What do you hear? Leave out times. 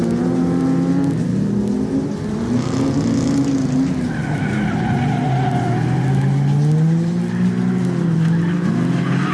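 Drift cars sliding: engines revving hard, their pitch rising and falling again and again with throttle and clutch, over the squeal of tyres breaking traction.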